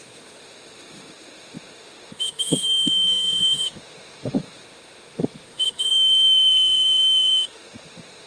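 A dog whistle blown twice, each blast a steady high note held about a second and a half, calling the dogs back.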